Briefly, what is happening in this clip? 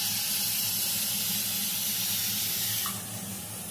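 Aluminium pressure cooker venting steam past its whistle weight with a steady hiss under pressure, as it does while coming up to whistle.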